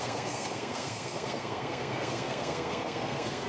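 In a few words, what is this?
freight train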